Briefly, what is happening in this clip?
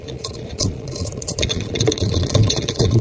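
Light metallic clicks and taps of hands fitting small Allen screws and a metal retaining plate onto an electric skateboard's hub-motor truck.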